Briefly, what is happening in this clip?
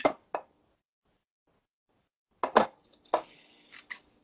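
Metal measuring spoon clinking and scraping against kitchen dishes while sugar is scooped: a series of sharp clinks.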